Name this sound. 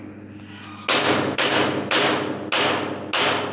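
hammer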